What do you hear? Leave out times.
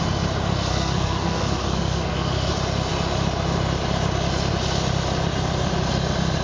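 Vohl VL-350 loader-mounted snow blower running steadily under load, its 350 hp John Deere diesel engine and impeller throwing snow in a continuous drone.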